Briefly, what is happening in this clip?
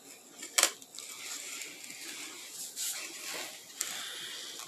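Close rustling and scraping of petals and leaves against the recording phone, with scattered clicks.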